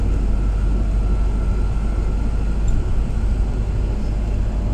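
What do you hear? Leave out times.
Car driving at steady speed, heard from inside the cabin: a constant low rumble of engine and tyres on the road, with a faint high whine that drifts slowly in pitch.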